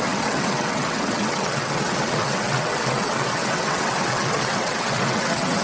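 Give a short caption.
Steady helicopter engine and rotor noise on an aerial camera's live feed: an even rushing with a constant low hum and no breaks.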